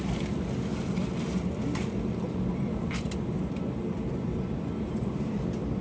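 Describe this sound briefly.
Steady low hum of an Airbus A321neo's Pratt & Whitney PW1100G geared turbofans idling, heard inside the cabin, with a few faint clicks.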